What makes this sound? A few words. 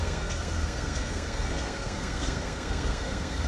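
exercise bike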